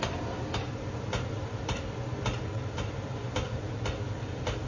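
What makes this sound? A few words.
ticking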